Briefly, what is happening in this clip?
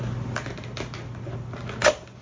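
Cardboard keyboard box being handled and opened: a string of clicks, scrapes and rustles as the flaps and lid are worked.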